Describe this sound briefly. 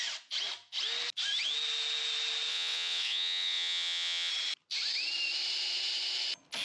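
Electric drill motor whining as it drills engine-mount holes in quarter-inch steel plate.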